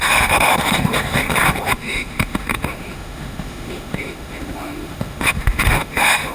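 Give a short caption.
Handling noise from a GoPro camera being moved and turned around.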